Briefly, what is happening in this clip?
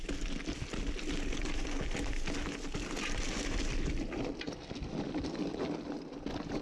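Giant Trance mountain bike rolling over a loose rocky trail: a continuous clatter of tyres on stones and rattling from the bike, with a steady low hum underneath.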